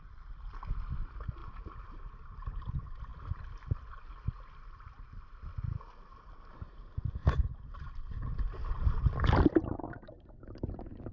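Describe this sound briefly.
Sea water sloshing and gurgling, with several louder splashes.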